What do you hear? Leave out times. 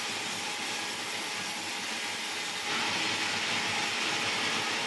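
A sawmill's log band saw running steadily, a loud hissing machine noise.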